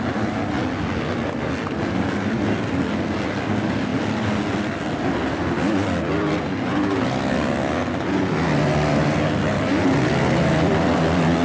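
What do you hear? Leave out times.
A pack of motocross bikes racing, their engines loud and continuous, revving up and down as the riders accelerate and shift.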